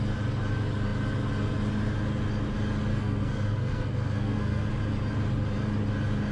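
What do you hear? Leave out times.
Valtra N 121 tractor running steadily under load while driving its mowers, heard from inside the cab as an even, unbroken drone.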